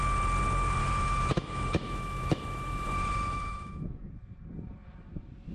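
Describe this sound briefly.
The all-electric VAPOR 55 MX drone in flight, heard from on board.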